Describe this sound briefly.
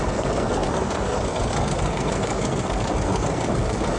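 John Deere 720's two-cylinder engine running steadily with a fast, even pulsing beat, working under load on a pulling track.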